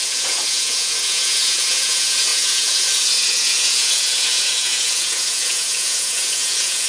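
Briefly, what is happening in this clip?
Flour-dredged chicken breast shallow-frying in hot oil in a stainless steel pot, browning: a steady sizzle.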